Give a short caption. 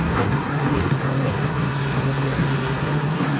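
Sany crawler excavator's diesel engine running steadily as it digs.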